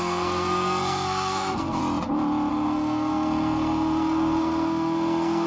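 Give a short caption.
Straight-piped Ford Mustang Shelby GT350's 5.2-litre flat-plane-crank V8 with long-tube headers, heard through a microphone at the exhaust while driving. The engine note climbs slowly under light throttle and drops back several times between gears.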